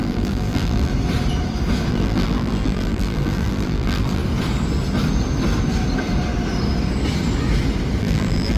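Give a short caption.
Container freight train rolling past.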